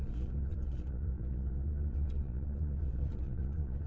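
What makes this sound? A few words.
car engine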